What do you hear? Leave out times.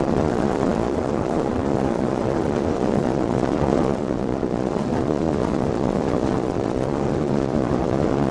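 Steady rumbling noise of a moving passenger ferry, its engine and the water rushing past the hull mixed with wind buffeting the microphone.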